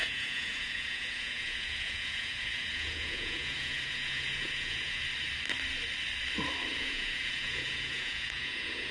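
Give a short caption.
Electric welding arc struck and burning steadily, a continuous even hiss that starts abruptly as the arc lights.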